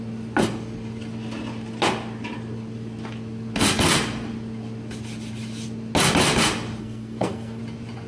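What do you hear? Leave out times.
Wooden rolling pin knocking and clacking on a plastic cutting board as pasta dough is rolled out.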